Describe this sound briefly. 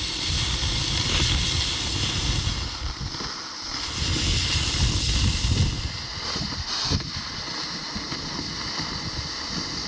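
Oxy-fuel hand cutting torch cutting through steel plate: a steady hiss from the cutting flame and oxygen jet, swelling and easing a little as the cut goes on, with some wind rumble on the microphone.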